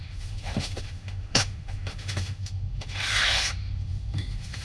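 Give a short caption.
Metal engine parts being handled: two short scraping rustles and a few sharp clinks.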